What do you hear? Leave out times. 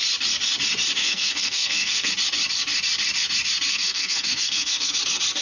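Sandpaper rubbed by hand along the steel blade of antique Solingen tailor's shears, in fast, even back-and-forth strokes that make a continuous high scratching hiss. It is sanding the rust and dark patina off the blade.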